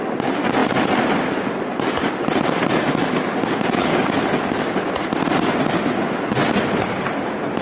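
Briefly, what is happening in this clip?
Fireworks display: a few separate bangs.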